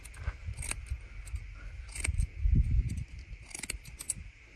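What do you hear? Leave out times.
Steel barber's scissors snipping hair over a plastic comb in quick, irregular snips.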